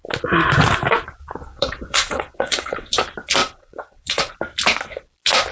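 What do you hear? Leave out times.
Latex modelling balloon being twisted and squeezed in the hands.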